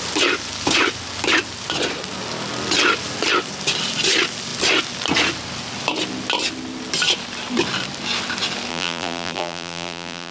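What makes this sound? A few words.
wok stir-frying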